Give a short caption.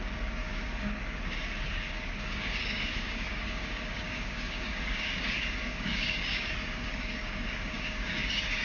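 Freight train of bogie tank wagons rolling past steadily.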